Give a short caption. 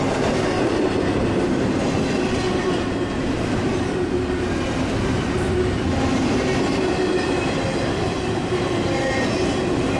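Intermodal container cars of a freight train rolling past at speed: a steady loud rumble of steel wheels on the rails, with a humming tone running through it and a recurring beat as the wheel sets go by.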